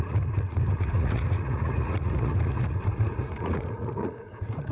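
Mountain bike riding over a rocky dirt trail, heard from a camera on the rider: a steady low rumble of wind and rolling tyres with frequent clattering knocks as the bike rattles over stones. The sound eases off near the end.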